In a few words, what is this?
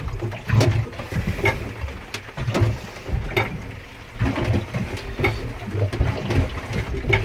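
toilet pump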